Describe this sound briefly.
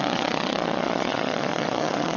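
Several racing lawnmower engines running flat out together on a dirt track, a loud, steady overlapping drone that stays level throughout.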